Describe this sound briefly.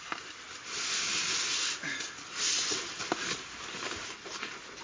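Down sleeping bag (Down Hugger 800 #0) being pulled out and shaken open.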